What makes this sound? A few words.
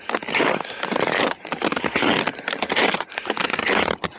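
footsteps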